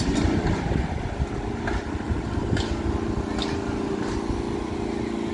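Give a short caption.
Street ambience: a motor vehicle's engine hums steadily for much of the stretch, with wind buffeting the microphone.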